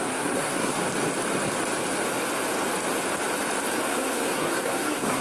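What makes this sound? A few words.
rain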